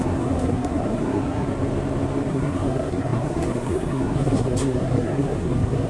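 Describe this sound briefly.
Old FIAM roped-hydraulic elevator running during travel: its motor gives a loud, steady electric hum, with scattered clicks and rattles from the car.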